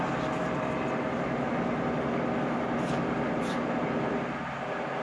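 Tree CNC knee mill running a program: its motors give a steady hum with faint steady tones as the table feeds along the Y axis. The sound eases off slightly near the end.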